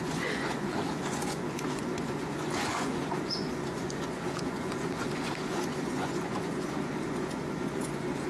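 Pet rats scrabbling over a cardboard box and through shredded paper: scattered light claw clicks and scratches on the cardboard, with a brief rustle of paper about two and a half seconds in. A steady low hum runs underneath.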